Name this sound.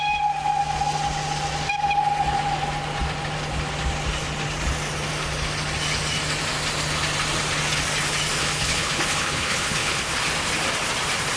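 steam train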